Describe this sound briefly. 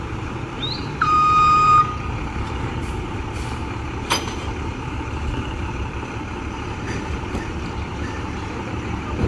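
Rear-loader garbage truck's diesel engine idling.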